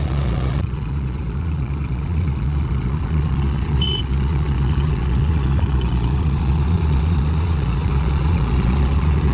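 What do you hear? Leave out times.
Diesel engines of a John Deere and a New Holland tractor running steadily while dragging levelling blades through deep mud.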